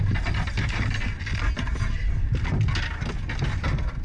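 A large cobia thrashing on a fiberglass boat deck: repeated rapid knocks and clattering with a low rumble underneath.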